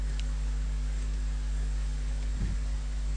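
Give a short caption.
Steady low electrical hum with a faint hiss, the mains hum picked up by the recording microphone.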